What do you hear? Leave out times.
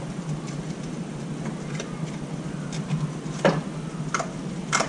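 Light clicks and ticks of small parts being fitted by hand on a Honda CB125E motorcycle engine.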